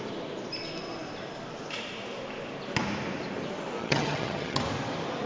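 Basketball bounced on a hard gym floor: a player dribbling at the free-throw line before a shot. Four sharp bounces come at uneven intervals in the second half, over a murmur of voices.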